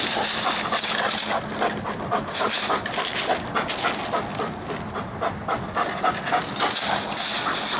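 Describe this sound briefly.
A Rhodesian Ridgeback panting as it moves about and paws at a tree trunk, with irregular rustling and crunching of dry fallen leaves underfoot.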